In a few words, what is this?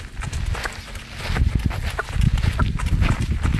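hoofbeats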